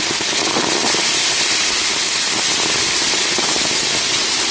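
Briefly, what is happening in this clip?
Water hissing into steam on a hot, freshly poured bar in its mould as a garden hose sprays it to quench it. The hiss is steady.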